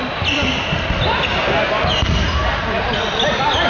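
Dodgeball play on a hardwood court: rubber sneaker soles squeaking in short, high chirps as players cut and stop, and one sharp ball impact a little after two seconds in, with players calling out in a large echoing hall.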